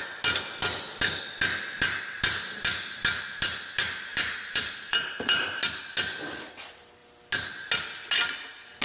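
Hammer striking a 15/16-inch impact socket to drive the old bearing out of a John Deere 318 mower-deck spindle hub held in a vise. The blows come steadily, about two and a half a second, with a metallic ring. After a short pause come a few more blows, then a clatter near the end as the bearing pushes through and the socket drops free.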